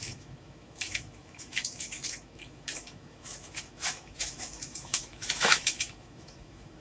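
Plastic snack packaging and a clear plastic cup being handled, crinkling and rustling in a string of short bursts, then going still near the end.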